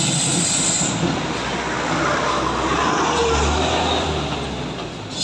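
Mitsubishi Fuso 6x4 heavy truck's diesel engine labouring as the loaded truck crawls up a steep climb, running out of power. A high hiss dies away in the first second.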